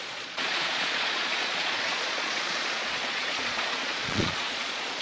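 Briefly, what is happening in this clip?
Waterfall's rushing water.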